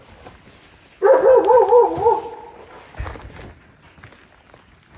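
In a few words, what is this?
dog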